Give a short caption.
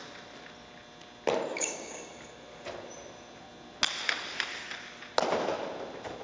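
Jai alai pelota striking the fronton's wall and floor during a rally: a string of sharp cracks.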